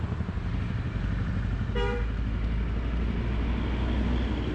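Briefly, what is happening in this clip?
Honda CRF250's single-cylinder engine running steadily at low speed.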